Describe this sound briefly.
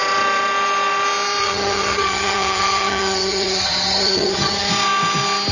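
Handheld plunge router running at high speed as it is guided over a white panel, a loud steady whine with overtones.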